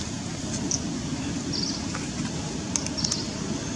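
Steady low rumbling noise, with a few short, high chirps about two and three seconds in.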